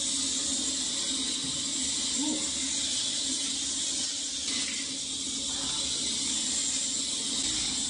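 A service-station shower head running with a really harsh spray, giving a steady hiss of water.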